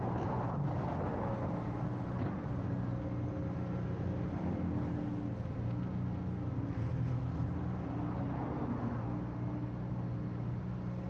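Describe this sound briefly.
Caterpillar hydraulic excavator's diesel engine running steadily under hydraulic load as it digs and swings.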